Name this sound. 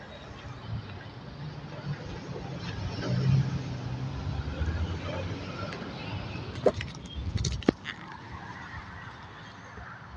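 vehicle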